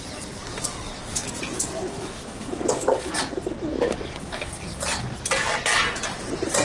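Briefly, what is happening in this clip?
Birds calling in short, scattered bursts.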